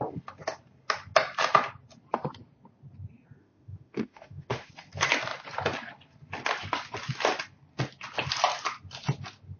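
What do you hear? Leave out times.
Cardboard card box flaps and foil-wrapped trading card packs crinkling and rustling in irregular bursts as hands open the box and pull out and handle the packs.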